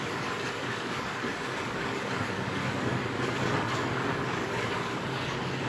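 Electric-motor-driven drum wood chipper running: a loud, steady mechanical noise with a low hum under it.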